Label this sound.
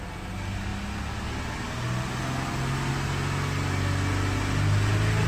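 car engine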